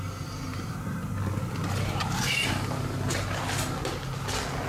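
Footsteps and scuffs on a debris-strewn floor, with camera handling knocks, as a short run of sharp clicks from about two seconds in, over a low steady hum.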